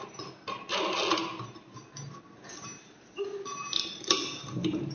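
Irregular metallic clicks and scraping as a grinding disc is seated on the arbor of a gemstone cutting and grinding machine and its centre nut is turned on by hand, with a sharp click about four seconds in.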